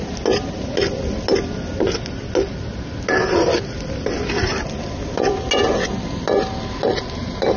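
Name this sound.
cooking fire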